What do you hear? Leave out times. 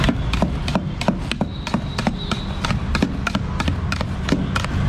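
Long knife chopping watermelon chunks in a steel pot.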